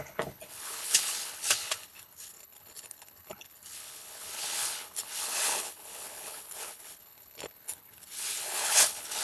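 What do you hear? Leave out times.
A metal spoon clinking and scraping against a small stainless steel bowl as someone eats from it, in short irregular taps.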